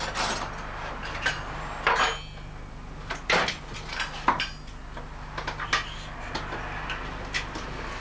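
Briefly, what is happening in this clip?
Irregular metallic clicks and clinks as small brass parts of a fitting clamped in a bench vice are handled and worked by hand, over a steady low hum.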